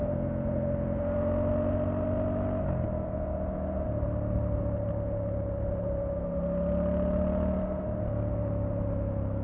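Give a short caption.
Triumph Scrambler 1200 X's 1200 cc parallel-twin engine under way: the revs climb and drop back in steps as it shifts up.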